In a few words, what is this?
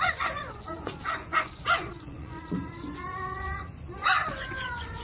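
cricket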